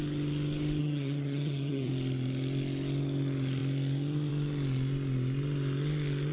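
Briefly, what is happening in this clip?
Ford pulling tractors' diesel engines working hard at full load, dragging a weight-transfer sled. The engine note wavers and slowly sinks as the sled's load builds.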